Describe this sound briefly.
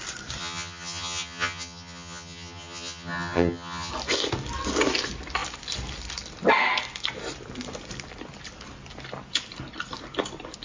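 Close-up eating sounds of a large sauce-soaked blood sausage: wet chewing, lip smacking and squelching as the casing is torn apart by hand and bitten, in irregular bursts.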